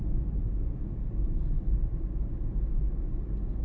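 Steady low rumble of a Tata Altroz 1.2 petrol hatchback under way, heard from inside the cabin: engine and road noise while cruising.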